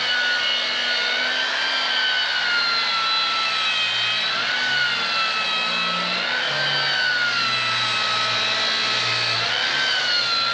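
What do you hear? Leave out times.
Electric angle grinder fitted with a sanding disc, running steadily while sanding a wooden door frame. Its high whine wavers slightly in pitch as the disc is worked across the wood.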